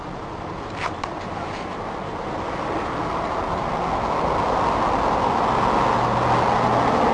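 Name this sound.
vehicle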